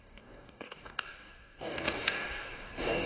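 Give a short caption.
Scattered sharp clicks and taps of airsoft gunfire and BB hits in an echoing concrete hall.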